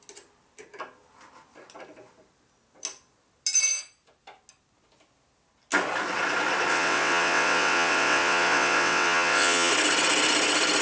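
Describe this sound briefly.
A few light clicks and taps.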